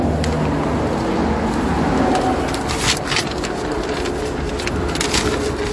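Steady low rumble of an idling car, heard inside its cabin, with a few scattered clicks and rustles of things being handled.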